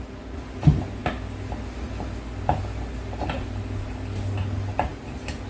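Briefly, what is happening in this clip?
Irregular metal clicks and knocks as the aluminium gear case cover of a GY6 150cc scooter engine is worked back onto the engine case.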